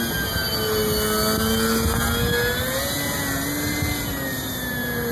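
Electric RC airplane's AXI 2826/10 brushless motor and propeller whining in flight, the pitch slowly rising and falling, with a few faint clicks.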